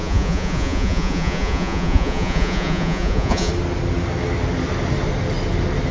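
Steady low mechanical rumble with a faint hum, with a single sharp tap about three and a half seconds in.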